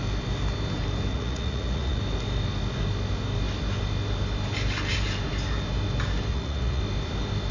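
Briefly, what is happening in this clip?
A few faint taps and scrapes of a knife cutting a bread sandwich on a wooden board, over a steady low hum.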